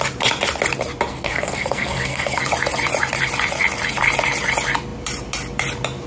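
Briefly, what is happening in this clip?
A metal spoon beating eggs in a stainless steel bowl: quick, repeated clinks and scrapes of the spoon against the bowl as the egg mixture is whisked.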